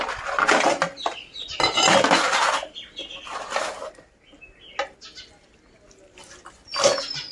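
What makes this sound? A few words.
fish handling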